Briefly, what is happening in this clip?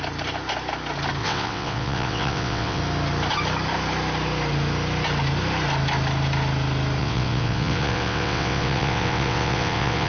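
Mini skid steer engine running loudly, its pitch shifting several times as the load changes.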